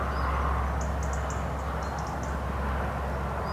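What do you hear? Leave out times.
Footsteps on stony, dry-grass ground.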